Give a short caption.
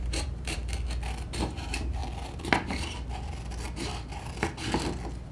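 Scissors snipping through glossy magazine paper in many short, irregular cuts, with the page rustling as it is turned.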